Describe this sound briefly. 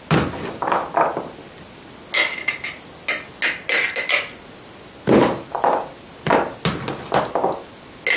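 Metal spoon scraping and clinking against glass jars and a plastic basin as a chickpea and pork mixture is spooned and packed into the jars.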